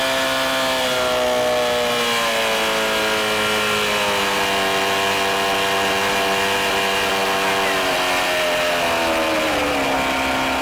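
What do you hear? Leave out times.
Mercury outboard engine running at steady high revs under load on a dynamometer.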